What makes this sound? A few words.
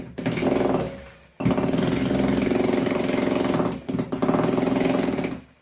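demolition hammer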